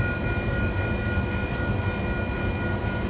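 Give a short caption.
NSW TrainLink Oscar electric train standing at the platform, its onboard equipment humming steadily with several held tones.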